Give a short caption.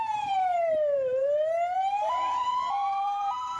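Fire engine sirens. One wails, sliding slowly up and down in pitch.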